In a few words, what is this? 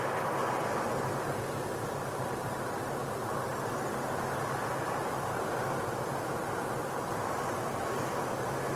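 background noise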